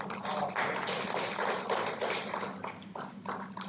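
A small audience clapping: dense hand claps that thin out over the last second or so.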